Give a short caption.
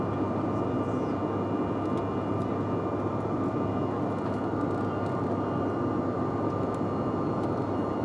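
Steady cabin noise inside a jet airliner climbing after takeoff: an even roar of engines and rushing air, with a few thin steady whining tones above it.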